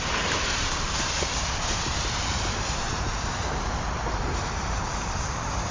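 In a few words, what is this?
firework fuse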